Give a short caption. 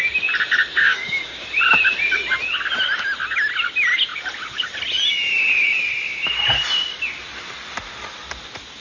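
Birds chirping and calling in a continuous wild-ambience bed, many short rising and falling chirps and whistles overlapping.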